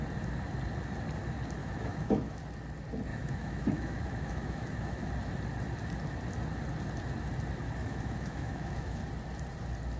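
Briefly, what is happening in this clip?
Chicken stock at a rolling boil in a large aluminium stockpot.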